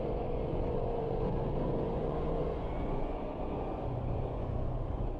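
Honda Wave 110 underbone motorcycle's small single-cylinder four-stroke engine running at a steady road speed, under a low rumble of wind and road noise.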